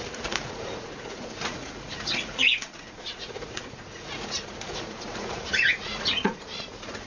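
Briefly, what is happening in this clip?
Budgerigars fluttering their wings.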